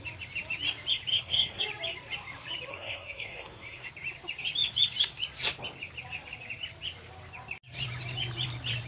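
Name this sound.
birds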